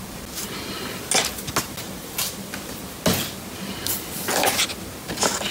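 About five short light clicks and taps of clear plastic dessert cups being handled, picked up and set down on a table.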